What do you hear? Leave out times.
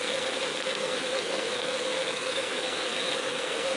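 Steady underwater hiss with a constant hum, as picked up by a GoFish Cam sealed in its housing on a fishing line deep underwater.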